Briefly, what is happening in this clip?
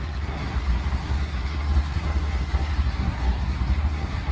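Diesel engine of a truck-mounted tree spade running steadily with a deep rumble.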